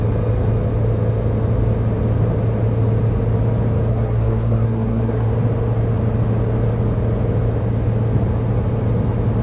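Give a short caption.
Car cruising at a steady speed, heard from inside the cabin: a steady low drone of engine and tyre noise.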